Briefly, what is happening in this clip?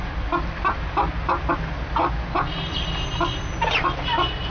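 A flock of domestic chickens clucking continuously, with groups of higher calls now and then, over a steady low hum.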